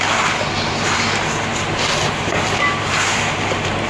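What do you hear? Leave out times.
Chef's knife slicing a bell pepper into strips on a hard cutting board.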